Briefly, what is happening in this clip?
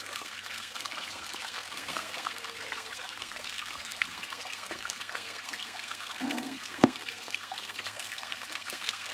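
Water swirling in a whirlpool and draining down a hole in the bottom of a plastic basin: a steady rushing trickle.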